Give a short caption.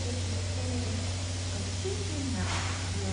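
C11 steam tank locomotive standing with steam up.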